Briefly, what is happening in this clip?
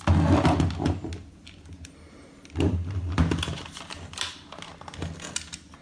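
A small screwdriver clicking and ticking as it drives a screw into the plastic battery housing of a Dyson V6 cordless vacuum. Several dull knocks come as the battery and vacuum body are handled.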